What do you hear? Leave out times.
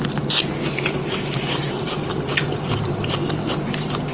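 Close-miked eating: biting and chewing crawfish and corn on the cob.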